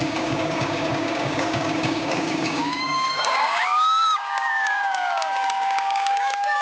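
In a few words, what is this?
drums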